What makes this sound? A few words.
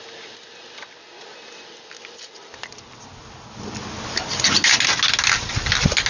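spray can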